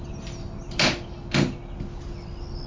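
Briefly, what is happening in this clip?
A cigarette lighter clicks a few times.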